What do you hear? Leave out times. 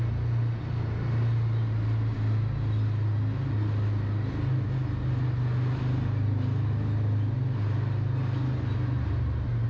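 Yamaha Rhino side-by-side's engine running steadily with a low, even drone as it drives along.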